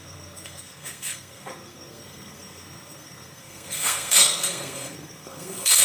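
A plastic strainer basket of flour-coated chicken pieces being shaken to knock off the loose dry flour: two short rattling bursts, about three and a half and five and a half seconds in. A faint steady high tone runs underneath.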